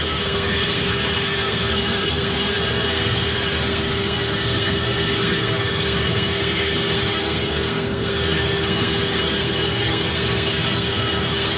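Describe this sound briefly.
Comeva nesting CNC router milling a circular groove into a wood-based board: a steady, even machine noise with one constant pitched tone running through it.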